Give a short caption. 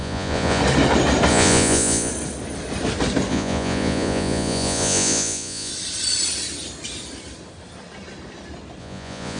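Freight cars of a long freight train, boxcars and open hoppers, rolling past close at speed. Steel wheels rumble and clatter over the rail, the level swelling and dipping as the cars go by. Brief high-pitched wheel squeals come through several times.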